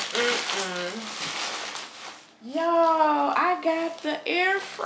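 Plastic and cardboard packaging crinkling and rustling as a parcel is unwrapped, with a few short voice sounds. About halfway through, a woman's voice takes over in long, drawn-out wordless sounds.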